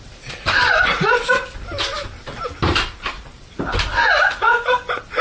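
Off-camera people laughing in two bursts, with a few sharp knocks in between.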